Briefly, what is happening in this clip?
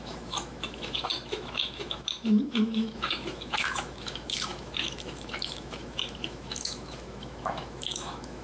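Close-miked eating: crunchy bites and chewing, with many small irregular crunches and mouth clicks.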